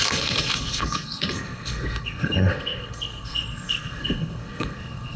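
Handling noise from backing paper being peeled off a sheet of EVA foam deck padding: crinkles and light clicks, with a dull knock about halfway through. Over the second half a bird chirps a quick series of short, high notes, about three a second.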